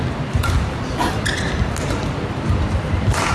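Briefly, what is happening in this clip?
Badminton rackets striking the shuttlecock in a rally.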